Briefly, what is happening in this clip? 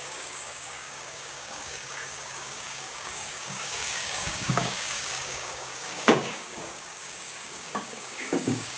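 Steady rushing hiss with a low hum from the running equipment of an Archimedes screw hydro plant.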